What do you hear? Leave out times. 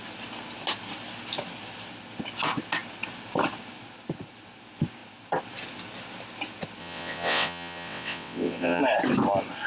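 Cardboard trading-card boxes being handled on a tabletop: a long run of short taps and knocks, with rubbing and scraping as boxes are shifted and slid about.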